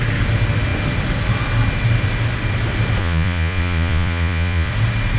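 Steady low droning hum of a submarine's machinery heard inside its cabin, with a faint thin whine held above it.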